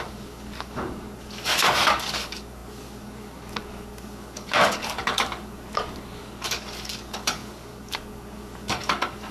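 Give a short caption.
Metal kitchen tongs clicking and clattering while salmon fillets are lifted from a pan and set into plastic food containers: irregular sharp clicks and knocks, a few louder clacks among lighter taps.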